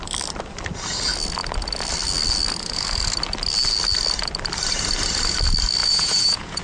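Spinning reel being cranked to reel in a hooked bass: a steady high whir with a few brief breaks that stops about six and a half seconds in. A low thump comes shortly before the whir stops.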